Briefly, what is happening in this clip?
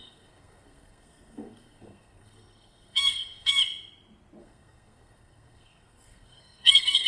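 Brinji kelabu (cinereous bulbul) giving short, loud calls in three bouts.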